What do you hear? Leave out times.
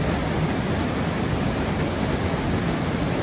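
Shallow stream rushing over rocks.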